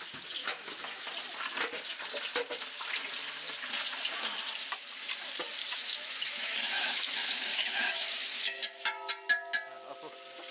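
Ginger-garlic paste frying and sizzling in hot mustard oil in a metal pot, with a metal ladle stirring and clicking against the pot. Near the end come a few ringing metallic taps, then the sound cuts off suddenly.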